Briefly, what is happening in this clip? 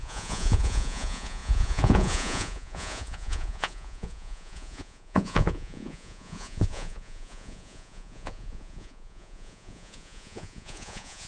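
Bedding being handled: a folding egg-crate foam sleeping mat is opened out and a sleeping bag spread over it, giving bursts of rustling with scattered knocks, thumps and clicks.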